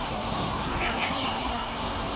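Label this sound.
ambient noise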